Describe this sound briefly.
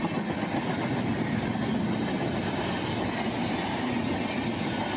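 Express train of red passenger coaches hauled by a WAP-7 electric locomotive passing close at speed.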